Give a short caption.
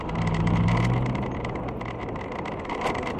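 Mountain bike rolling on a concrete road, heard close up from the bike: steady tyre and wind noise with scattered rattles and clicks.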